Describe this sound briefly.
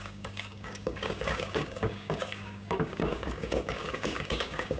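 Wooden spoon beating thick cake batter in a glass mixing bowl.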